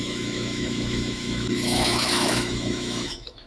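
A small electric motor runs steadily and stops near the end, with a short rush of hiss about one and a half seconds in.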